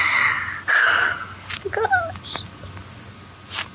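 A girl sighing: two breathy exhalations about a second apart, then a brief faint murmur.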